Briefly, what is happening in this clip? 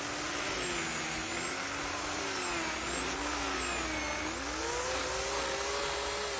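Harbor Freight Bauer electric chainsaw cutting wood. Its motor whine wavers up and down in pitch as the load changes, over a steady rasp of chain through the wood.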